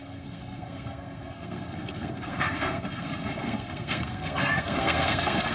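Wind rushing over the microphone with a steady low hum underneath, the rushing growing louder from about halfway and loudest near the end.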